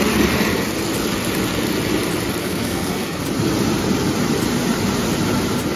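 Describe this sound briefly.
Lionel O-gauge electric toy steam locomotive running on tinplate three-rail track: a steady motor whir mixed with the rumble of metal wheels on the rails.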